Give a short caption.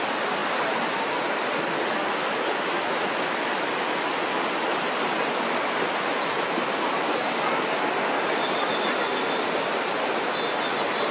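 Swollen river in flash flood rushing past, a steady even noise of fast, turbulent muddy water.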